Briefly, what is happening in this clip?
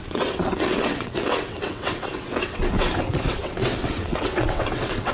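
Close-up chewing and lip smacking of two people eating rice and beef sambal by hand, with irregular small clicks and wet smacks. Fingers squeeze and gather rice on a wooden tray.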